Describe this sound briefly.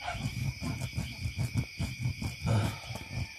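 Steady high chirring of night insects, with irregular soft low thumps and rustles as a kitten plays on a woven plastic mat.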